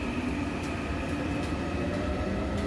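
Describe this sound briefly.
Electric subway train pulling into the station and braking to a stop, its traction motors whining in several tones that shift in pitch, one rising steadily, over a low rumble. The noise swells.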